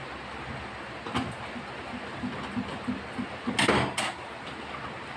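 Handling noises from the indoor unit of a floor-standing inverter air conditioner as wiring is worked around its fan grille and sheet-metal panel: a knock about one and a half seconds in, light ticking, then a loud rattle just before four seconds in and a smaller one right after.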